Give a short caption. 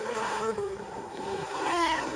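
Superbike racing motorcycles at high revs riding past on the circuit, several engine notes overlapping, each climbing and dropping in pitch several times.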